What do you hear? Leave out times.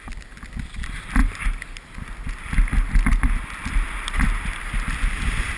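Snowboard sliding and scraping over snow, a noisy hiss with frequent knocks and thumps as it rides over bumps, picked up by a body-mounted GoPro with wind on the microphone.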